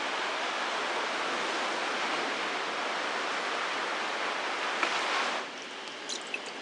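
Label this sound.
water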